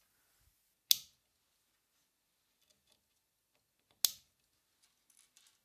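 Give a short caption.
Small 3D-printed plastic cable clips clicking as they are hooked onto the links of a printed camera arm.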